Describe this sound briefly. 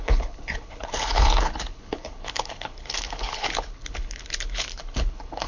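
Clear plastic shrink wrap being torn and peeled off a cardboard trading-card box: irregular crinkling and tearing, with taps and scrapes from the box being handled.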